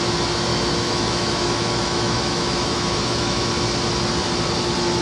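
Outdoor central air conditioner condenser units running: fan blowing with a steady compressor hum. The compressor sounds bad, which the owner takes for a compressor going out.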